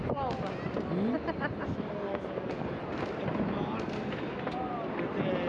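New Year's firecrackers and fireworks going off all around: many sharp, irregular bangs and crackles in quick succession.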